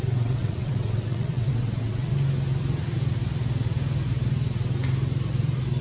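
A steady low engine-like hum with an even rumbling noise behind it, holding constant throughout.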